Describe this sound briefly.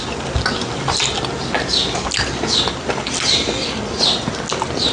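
A person chewing and eating steamed momos, with quiet, irregular wet mouth clicks and smacks.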